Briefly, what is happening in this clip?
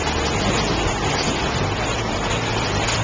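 Big Thunder Mountain Railroad mine-train roller coaster running on its track, a steady, unbroken rumble and rattle heard from a seat on board.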